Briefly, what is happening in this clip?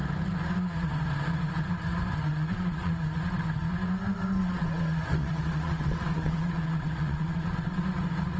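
Blade 350QX quadcopter's four brushless motors and propellers humming steadily in flight, the pitch wavering up and down as the motors change speed, over a low rumble.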